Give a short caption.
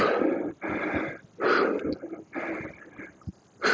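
A man breathing hard under exertion during a set of dumbbell Romanian deadlifts.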